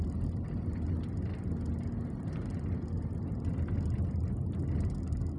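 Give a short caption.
Steady low rumble of a car driving, heard from inside the cabin: engine and tyre noise on the road.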